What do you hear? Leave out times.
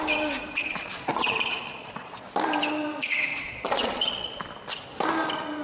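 Tennis rally on an indoor hard court.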